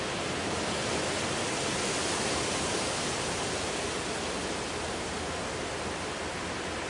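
Ocean surf washing onto a rocky shore, a steady rush that swells a little about two to three seconds in.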